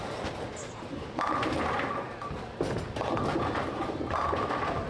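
Bowling alley noise: a bowling ball lands on the lane with a sharp thud about two and a half seconds in and rolls, alongside the clatter and rumble of balls and pins on the lanes.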